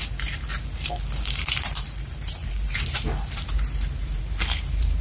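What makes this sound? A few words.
slime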